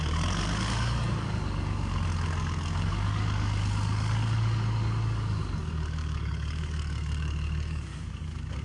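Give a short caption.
Four-wheel-drive ute's engine labouring up a steep rutted dirt track, steady at low revs with two short blips of throttle.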